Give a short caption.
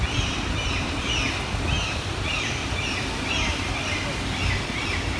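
Outdoor city ambience: small birds chirping in rows of short, quick, high notes over a steady low hum of distant traffic.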